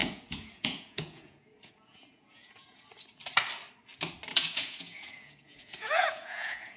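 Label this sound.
footsteps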